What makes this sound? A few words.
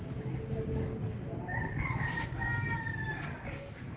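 rooster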